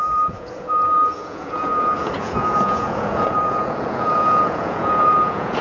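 Vehicle reversing alarm beeping steadily, a single-pitched beep repeating a little faster than once a second, over steady vehicle noise.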